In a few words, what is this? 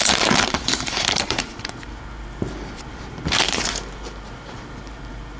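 card pack wrapper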